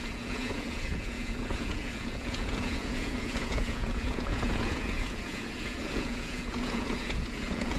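Mountain bike descending a dirt trail at speed: wind rushing over the camera microphone, knobby tyres rolling over dirt and the bike rattling, with a steady hum underneath.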